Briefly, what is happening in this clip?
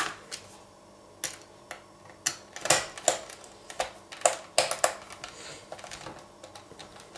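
Small screwdriver fastening the screws of a laptop's metal hard-drive tray.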